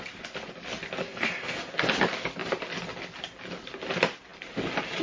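Rustling and crinkling of a plastic bag stuffed with paper and craft scraps as it is lifted and handled, with scattered small knocks and taps.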